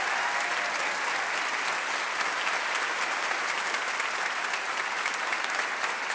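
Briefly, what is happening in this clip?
Audience applauding, many hands clapping steadily.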